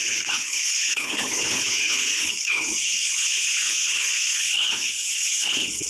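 Instant noodles stir-frying in a wok: a steady sizzle, with a metal spatula scraping and knocking against the wok at irregular intervals as the noodles are tossed.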